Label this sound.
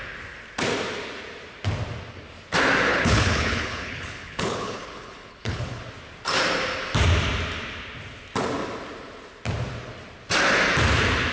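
basketball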